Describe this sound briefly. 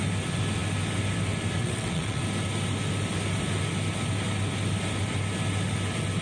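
Helicopter in flight heard from inside the cabin: a steady loud drone of engine and rotors, with thin high whining tones held constant over it.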